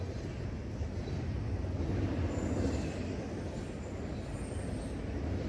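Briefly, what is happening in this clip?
Double-stack container well cars of a passing freight train.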